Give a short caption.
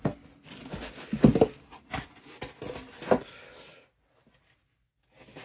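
Unpacking noise: plastic wrap crinkling while polystyrene foam end blocks are pulled off a boxed turntable, with several sharp knocks as pieces are handled and set down on the table.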